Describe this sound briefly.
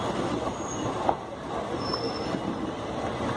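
Two passenger trains crossing on adjacent tracks, heard from the open door of one of them: a steady rumble of wheels on rail with repeated sharp rail-joint clacks as the other train's coaches run past.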